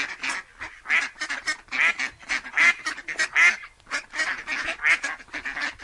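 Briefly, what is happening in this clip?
Animal calls: a dense, continuous chorus of overlapping calls for a little over half the time.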